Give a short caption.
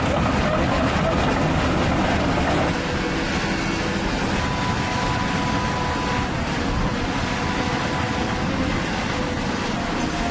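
Radio-controlled CAT 336 model excavator running its hydraulics, a steady mechanical whine with shifting tones as the ripper arm is raised and driven into hard-packed soil.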